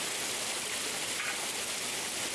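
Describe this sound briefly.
Shallow forest stream running over rocks.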